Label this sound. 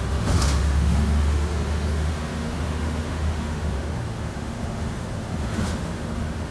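bus engine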